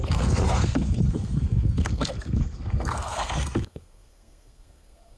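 Wind buffeting the microphone and water splashing against the hull of a small boat out on a lake, a loud rumbling rush with irregular knocks and splashes. It stops abruptly about three and a half seconds in, leaving only a faint, quiet outdoor background.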